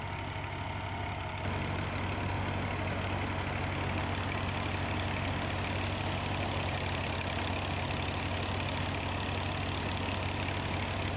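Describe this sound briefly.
Al-Ghazi tractor's diesel engine running at a steady speed while it powers a thresher machine, a constant drone with a hiss on top.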